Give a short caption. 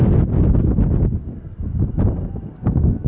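Heavy, gusty wind buffeting on the microphone is the loudest sound throughout.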